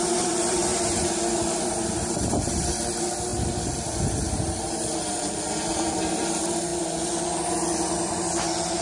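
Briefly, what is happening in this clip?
DJI S1000 octocopter's eight rotors humming steadily in flight, a buzz of several held tones.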